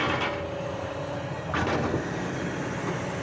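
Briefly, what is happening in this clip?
Hyundai crawler excavator's diesel engine running steadily under load, with groups of knocks and scrapes as the steel bucket digs into dry earth and stones.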